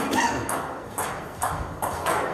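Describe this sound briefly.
Table tennis rallies: the ball clicking off bats and tables in quick runs of sharp ticks, from more than one table at once, with short pauses between points.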